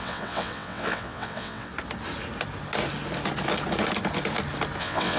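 Cat nosing through and chewing dog treats: small, irregular clicks and crunches that come thicker and louder in the second half.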